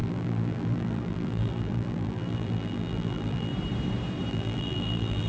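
Steady low rumbling hum, with faint thin high-pitched tones joining in about one and a half seconds in and holding to the end.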